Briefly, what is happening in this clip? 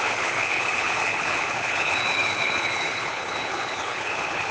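Large audience applauding, the clapping slowly dying down.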